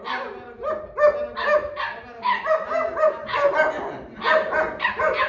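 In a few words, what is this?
dog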